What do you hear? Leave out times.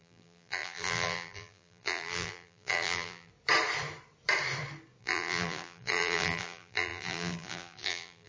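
Kitchen knife dicing a tomato on a cutting board.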